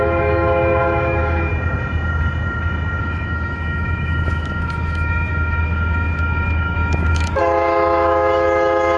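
Diesel locomotive air horn sounding a multi-note chord: one blast fading out about two seconds in, then a louder, longer blast starting near the end. A grade-crossing warning bell rings steadily underneath, over a low steady rumble.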